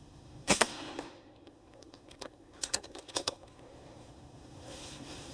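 A .25 calibre Reximex Throne PCP air rifle fires once, a sharp crack about half a second in with a short ringing tail. Then comes a quick run of metallic clicks around two and a half seconds in as the action is worked to cock the rifle and load the next pellet.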